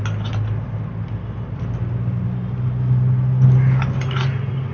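Metal spoon clinking and scraping against a non-stick frying pan as chicken pieces are pushed around on an omelette, with a cluster of clinks about three seconds in, over a steady low hum.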